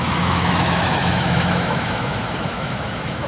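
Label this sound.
vehicle engine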